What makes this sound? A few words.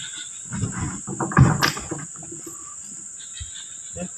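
fruit bunch impacts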